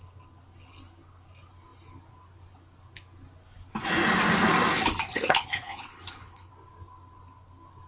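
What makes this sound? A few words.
water tap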